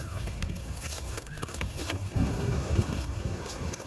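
Dry burnt leaves, ash and bamboo debris crackling and rustling under gloved hands working among bamboo stems, with wind rumbling on the microphone. A bird gives two short calls, once at the very start and again about one and a half seconds in.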